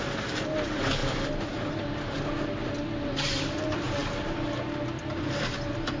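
Ponsse Scorpion King harvester running steadily under work, its engine and hydraulics holding one pitch, with short sharp noises scattered through it, the loudest about three seconds in.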